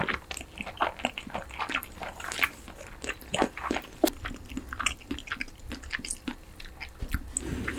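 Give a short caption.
Close-up chewing and biting of boneless seasoned (yangnyeom) fried chicken, with many irregular sharp crunches as the fried coating is bitten and chewed.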